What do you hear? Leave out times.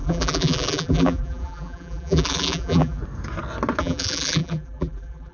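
Hands handling a plastic dashboard gauge pod and an antenna cable: scattered clicks, taps and rustles of plastic and cable.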